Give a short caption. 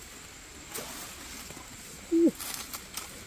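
Leaves and twigs rustling and snapping as foliage is picked by hand from a bush.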